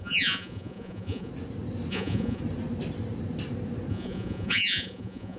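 Indian ringneck parakeet giving two short, harsh squawks about four seconds apart, each a quick falling screech.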